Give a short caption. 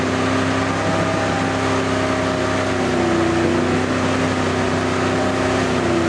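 International Harvester Scout's engine held at high revs under load as it crawls up a slick rock ledge, its pitch wavering up and down with the throttle.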